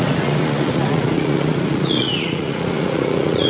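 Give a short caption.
A motor running steadily, with a low hum over a constant noisy background.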